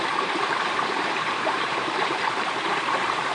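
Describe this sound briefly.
A steady, even rush of flowing water.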